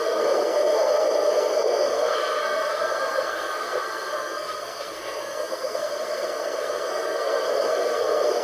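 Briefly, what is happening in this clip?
Sound system of an MTH R142A Protosound 2 model subway car playing a standing-train ambient sound through its speaker.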